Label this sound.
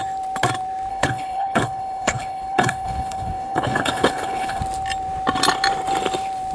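pick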